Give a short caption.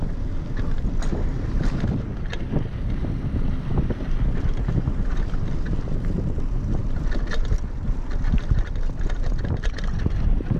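Wind rushing over the microphone of a camera riding along on a mountain bike, a loud, steady, low rushing noise with scattered small clicks and rattles.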